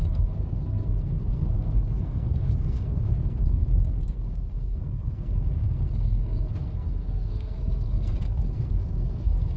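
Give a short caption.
A car driving, heard from inside the cabin: a steady low rumble of engine and tyres on a wet road.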